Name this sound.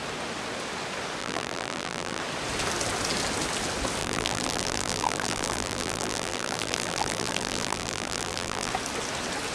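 rain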